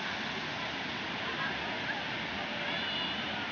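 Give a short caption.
Waterfall: a steady rush of water falling and flowing over rock.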